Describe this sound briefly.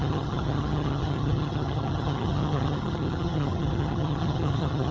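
Heavy diesel tipper trucks running and moving slowly across a gravel yard, a steady low engine rumble throughout.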